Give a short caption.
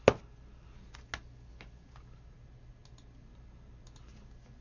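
Trading cards and clear plastic card holders being handled on a tabletop: scattered soft clicks and rustles.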